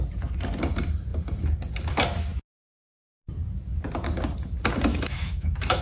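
Small plastic clicks and light rattling from gloved hands handling parts in an inkjet printer's ink cartridge bay, broken by a moment of dead silence about two and a half seconds in.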